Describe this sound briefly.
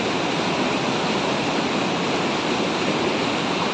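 A flash-flooded mountain stream of muddy water rushing over boulders: a loud, steady, unbroken rush of water.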